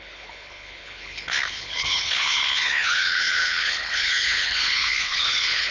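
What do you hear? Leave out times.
Black-billed gulls calling.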